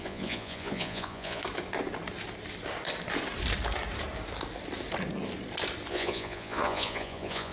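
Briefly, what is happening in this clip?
Eating by hand: quiet chewing, lip smacks and small clicks as pieces of cold, stiff Kashmiri naan are eaten with curry.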